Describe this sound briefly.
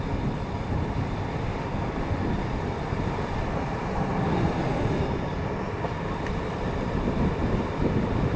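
Passenger train pulling out and gathering speed, heard from an open carriage window: running noise and wheels on the rails, growing steadily louder as it speeds up.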